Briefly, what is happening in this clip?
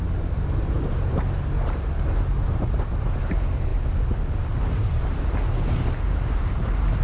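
Toyota FJ Cruiser driving through deep sand: a steady low rumble of engine and driving noise with wind buffeting the microphone, and scattered knocks and rattles.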